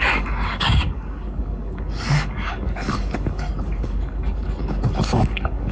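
A Shih Tzu and a pug play-wrestling: the dogs' panting breaths come in short, irregular bursts, the loudest about half a second in.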